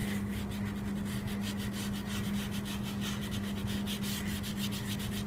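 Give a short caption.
Foam stamping sponge pounced and rubbed with white craft ink over cardstock.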